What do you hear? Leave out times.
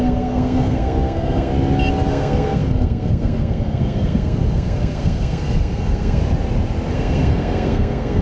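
Bajaj Pulsar 200NS motorcycle's single-cylinder engine accelerating through the gears. Its pitch climbs.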